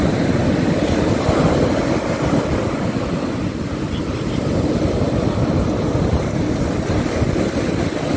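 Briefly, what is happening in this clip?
Ocean surf breaking on a beach.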